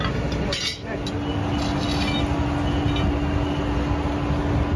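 A single sharp clink of steel, then from about a second in a steady machine hum with one constant tone, from the running workshop machinery by the forge.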